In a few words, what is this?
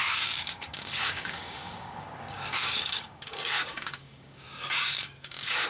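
rattle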